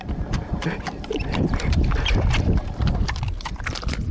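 Irregular knocks and dull thumps against a small fishing boat while a heavy hooked largemouth bass is fought at its side.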